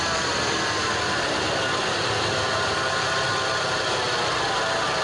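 Peugeot 406 petrol engine idling, with a faint steady whine from the accessory belt drive. The noise comes from a worn bearing in the air-conditioning compressor pulley, which spins free and noisy while the A/C is switched off.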